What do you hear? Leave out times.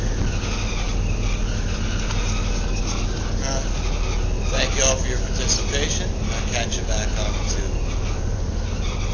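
Loud, steady low drone of a dredge's deck machinery running.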